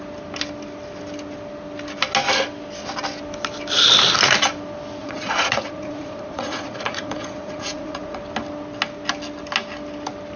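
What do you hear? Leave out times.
Irregular clicks, taps and light knocks of hands handling wires and small parts inside a sheet-metal chassis.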